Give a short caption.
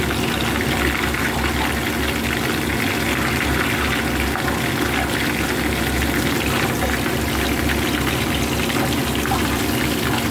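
Oil sizzling steadily around several small whole fish frying in a nonstick pan, with a dense scatter of small crackles and pops.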